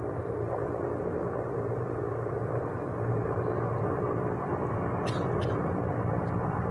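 Erickson S-64 SkyCrane heavy-lift helicopter hovering low over water with its snorkel hose down to refill its tank, a steady deep rotor and turbine rumble.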